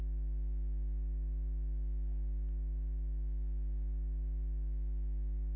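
Steady electrical mains hum: a low 50 Hz buzz with a ladder of overtones above it, unchanging throughout.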